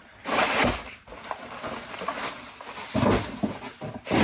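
Handling noise from rubber jelly slides and their packaging being moved and set down: a rustle about half a second in, a louder thump a little after three seconds, and another knock near the end.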